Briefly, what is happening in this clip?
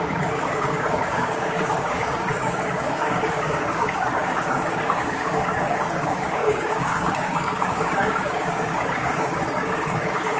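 Shallow mountain stream running over rocks and small cascades: a steady rush and splash of flowing water.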